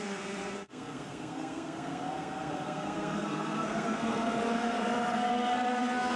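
A pack of racing karts' two-stroke engines running together, several engine notes overlapping, their pitch rising steadily as the karts accelerate toward the microphone. The sound drops out for an instant about a second in.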